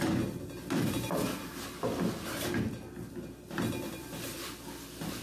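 Wooden spoon scraping and knocking against an aluminium pot while stirring a shredded chicken filling, in irregular strokes about once or twice a second.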